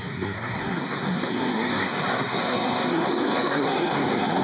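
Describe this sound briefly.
Flat-fender Jeep's engine revving under load as it crawls up a rock ledge, rising in pitch and getting louder as it pulls close.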